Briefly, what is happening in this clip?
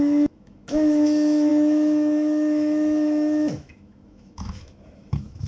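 The built-in vacuum pump of a Weller electric desoldering gun hums steadily in two runs.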